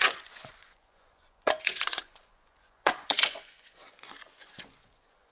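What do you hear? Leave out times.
Dry wood being worked by hand: irregular cracks, snaps and rough scraping strokes as logs are split and cut, with a few sharp loud cracks among them.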